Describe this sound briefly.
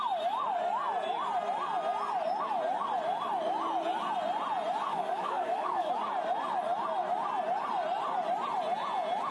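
Emergency vehicle siren on a fast warble.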